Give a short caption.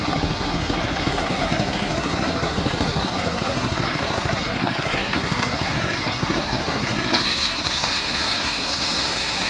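Homemade engine-driven circular saw bench ripping sengon (albasia) wood into boards.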